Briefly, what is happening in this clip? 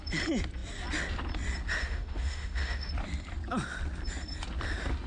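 Wind rumbling on a mountain bike's camera microphone, with loose gravel crunching and clicking under the tyres on a steep climb and the bike rattling.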